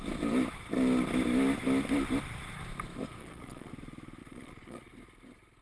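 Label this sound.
motorcycle engine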